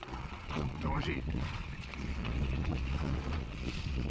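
Low rumble of wind buffeting the microphone, with a person's voice calling out briefly about a second in.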